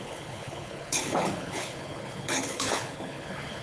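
Metal spatula scraping and clinking against a wok while stir-frying giant taro pieces, a handful of short strokes starting about a second in.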